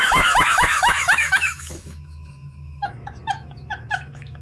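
A man laughing hard in loud, rapid bursts. About two seconds in it drops away, then comes back as thinner, higher giggles in quick short bursts.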